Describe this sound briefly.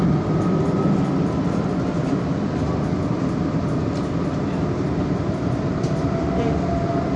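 Metro train running between stations, heard from inside the carriage: a steady rumble with a faint whine that drifts slowly in pitch.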